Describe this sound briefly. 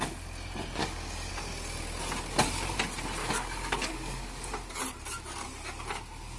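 JCB backhoe loader's diesel engine running with a steady low note, with scattered sharp knocks and clanks.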